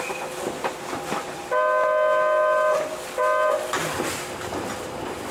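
Kobe Municipal Subway 1000 series train horn sounding twice over the train's steady running noise: a long blast of about a second, then a short one, several tones sounding together.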